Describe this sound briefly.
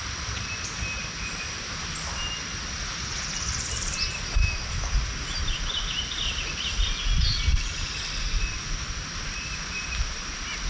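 Birds chirping and singing around an open garden.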